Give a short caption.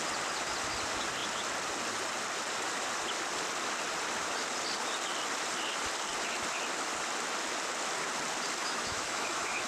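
Fast-flowing stream rushing steadily over rocks.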